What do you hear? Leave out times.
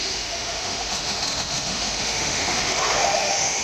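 An automatic scaffolding-pipe drilling machine running: electric drill-head motors and drilling through a metal scaffolding pipe make a steady mechanical noise.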